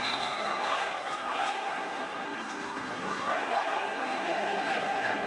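Players calling and shouting to each other in an echoing sports hall during futsal play, with faint knocks of the ball on the hard court.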